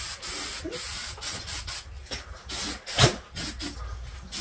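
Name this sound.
spray can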